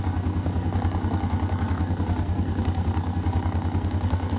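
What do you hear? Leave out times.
Vehicle engine idling steadily, with an even low pulse.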